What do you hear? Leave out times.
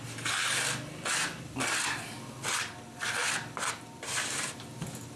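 Hands kneading a crumbly shortening-and-flour dough against a floury wooden tabletop, with a plastic dough scraper.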